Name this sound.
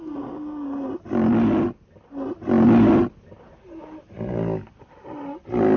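rhino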